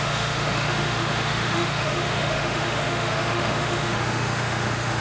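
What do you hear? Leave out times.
BCS 712 walk-behind rear-tine tiller's small gasoline engine running steadily as the tines churn soil.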